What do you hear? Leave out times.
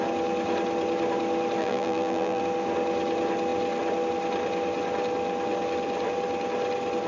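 Metal lathe running steadily under power while the tool takes a cut on a model steam engine's bearing block, its motor and gears giving a constant whine.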